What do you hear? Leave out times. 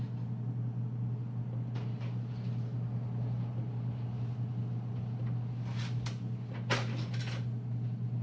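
A steady low hum under scattered light clicks and taps from cookie dough balls being shaped and set on a metal baking sheet.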